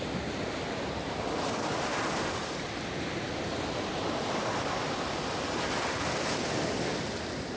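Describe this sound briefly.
Sea waves breaking on a beach, with a steady wash of surf.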